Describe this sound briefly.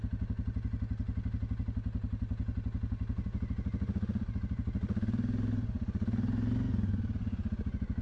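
Quad (ATV) engine running while riding a forest trail, its note rising and falling as the throttle is opened and eased off.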